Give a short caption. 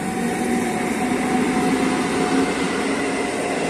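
EU160 electric locomotive and its Intercity passenger coaches passing through the station at speed.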